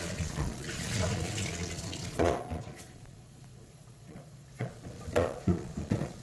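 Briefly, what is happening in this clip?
Running water, a steady rushing hiss over a low steady hum.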